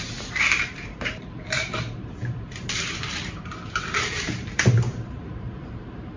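A run of short clattering and rustling handling sounds over about five seconds, ending in a sharp knock about four and a half seconds in.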